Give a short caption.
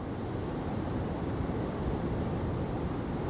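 The Kaveri river in heavy flood: a steady, loud rush of fast-flowing water, swollen by a huge discharge released from the KRS dam.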